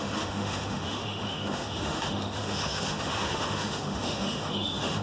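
Plastic courier mailer bag rustling and crinkling as hands open it and pull out small plastic packets, with one sharper crackle a little over one and a half seconds in.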